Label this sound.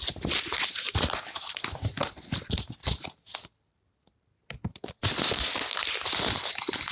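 paper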